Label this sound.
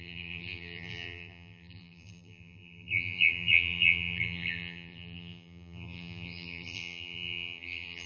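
bird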